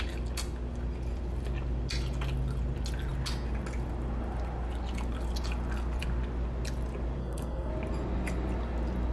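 Close-miked chewing and wet mouth smacks of a person eating saucy barbecue baby back ribs by hand, with sharp clicks scattered throughout and the loudest about two seconds in, over a steady low hum.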